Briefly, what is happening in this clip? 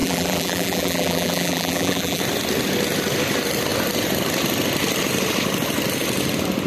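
Diesel generator sets in an LHB luggage, brake and generator car running steadily.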